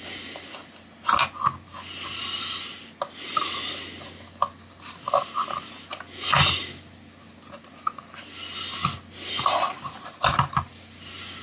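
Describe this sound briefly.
Airbrush spraying paint in bursts of steady hiss.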